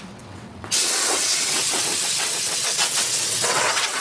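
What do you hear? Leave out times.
Compressed air hissing from a blow gun on an air hose as it blows dust out of and around the air filter housing.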